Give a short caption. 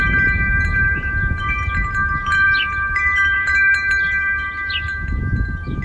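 Chimes ringing: several long, steady high tones with frequent light strikes, over a low rumble.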